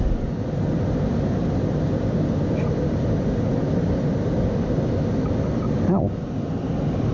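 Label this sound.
rumble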